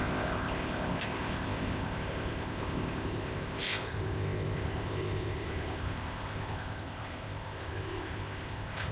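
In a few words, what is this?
truck engine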